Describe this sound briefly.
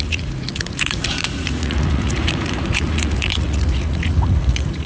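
Cats crunching dry kibble.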